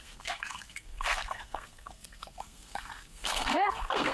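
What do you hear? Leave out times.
Water splashing and sloshing irregularly as hands grope underwater in a muddy bank for fish.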